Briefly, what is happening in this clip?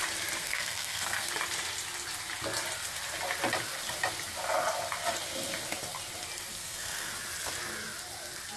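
Hot oil sizzling in a kadai as pieces of deep-fried chicken pakoda are lifted out with a wire skimmer, with occasional sharp clicks of the skimmer against the pan.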